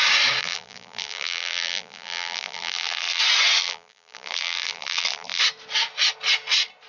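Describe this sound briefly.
Aerosol can of glue hissing in bursts as beads of adhesive are squirted onto foam.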